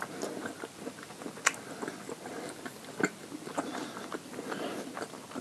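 A person chewing a mouthful of fried chili sausage with mustard: faint, wet chewing with a few sharp clicks.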